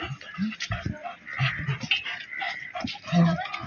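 A dog vocalising in short, separate sounds, with people talking around it.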